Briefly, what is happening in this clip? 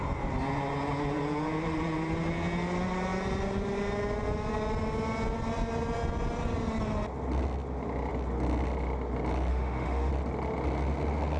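Two-stroke racing kart engine heard onboard at full race pace, its pitch climbing on the throttle and dropping off under braking, over and over.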